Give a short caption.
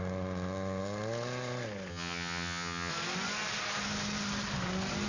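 Suzuki Swift GTi rally car's small four-cylinder engine revved hard and repeatedly, its pitch climbing and dropping with gear changes and lifts off the throttle.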